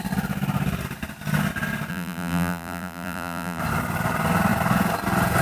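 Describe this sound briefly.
Mini petrol-electric hybrid car's engine running with a steady low hum as it drives off.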